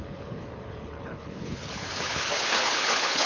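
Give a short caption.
Low rumble of a boat motor with wind on open water.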